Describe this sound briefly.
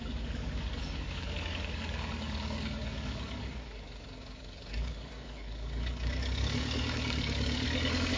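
Diesel engine of a Hyundai dump truck running as the truck drives up and passes close by, growing louder as it nears.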